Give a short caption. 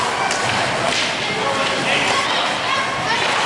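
Ringette game noise on an ice rink: a series of thumps and clatters from sticks, skates and the ring on the ice and boards, under distant voices of players and spectators.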